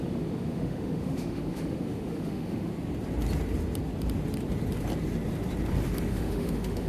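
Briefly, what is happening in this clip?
Cabin noise of an Airbus A320-200 landing.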